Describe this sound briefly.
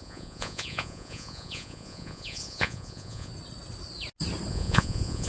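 Outdoor rural ambience: many short, falling bird chirps over a steady high-pitched drone.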